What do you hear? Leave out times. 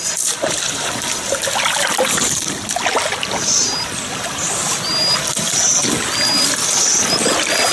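River water running and trickling around a wading angler's legs.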